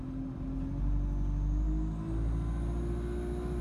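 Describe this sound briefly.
ADL Enviro200 bus's diesel engine accelerating hard, heard from inside the saloon.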